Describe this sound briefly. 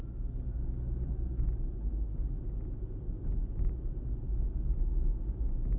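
Steady low rumble of a car being driven, heard from inside the cabin: engine and tyre noise on the road, with a few faint clicks.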